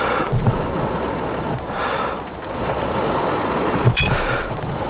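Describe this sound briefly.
Soft breathing and light handling sounds around a freshly caught char cloth ember.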